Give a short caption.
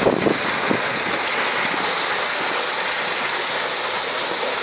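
Tractor-drawn potato harvester at work: a steady, loud mechanical noise from the digger and sieving chain conveyor together with the tractor engine.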